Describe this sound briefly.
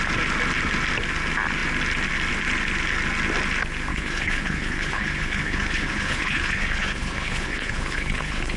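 Underwater ambience picked up by a diving camera: a steady hiss flecked with many small clicks.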